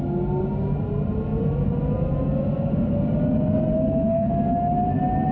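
Electric traction motors of a Casablanca tram whining in several tones that rise steadily in pitch as the tram gathers speed, over the low rumble of the running gear, heard from inside the car.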